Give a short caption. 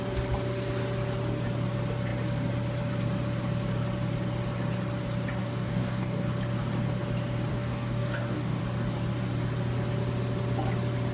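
Reef aquarium equipment running: a steady low pump hum with water moving and circulating.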